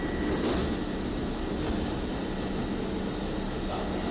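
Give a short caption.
R44 subway car running at speed, heard from inside the car: a loud, steady rumble of wheels on rail with a few constant high tones over it.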